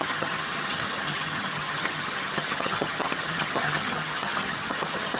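Steady rain falling, with scattered sharp taps of drops landing close by.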